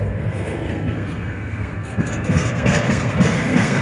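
Double-stack intermodal freight train rolling past: the steady low rumble of steel wheels on the rails as the loaded container well cars go by.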